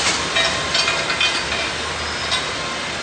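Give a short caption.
Diesel engine of a rail-bound track maintenance machine running steadily as it travels along the track.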